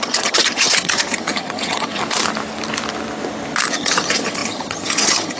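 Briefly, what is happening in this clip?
Irregular sharp clicks and taps, single or in quick clusters.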